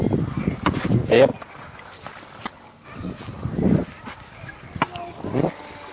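A short spoken "ja", then a quieter stretch with soft voices, broken by a few short, sharp knocks of a tennis ball struck by a racket.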